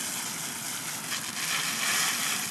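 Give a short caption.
Fire engine's pump running steadily under load.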